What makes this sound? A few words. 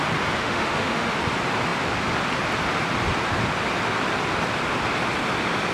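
river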